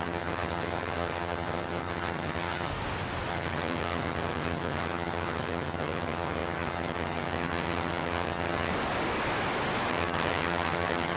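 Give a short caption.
Sonex light aircraft in flight, heard from a camera mounted outside on the wing: a loud, steady rush of airflow over the airframe with the engine and propeller drone underneath.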